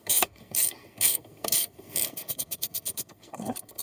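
Hand socket ratchet tightening bolts. It makes about five slow strokes, each with a rasping click, about two a second, then from about halfway a fast, even clicking of about eight a second.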